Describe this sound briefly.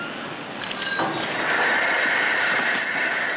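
Forebody of a 12,800-tonne product tanker sliding down the launching ways into the river at its launch: a steady rumbling, grinding noise.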